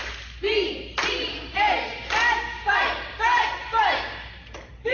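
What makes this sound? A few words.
cheer squad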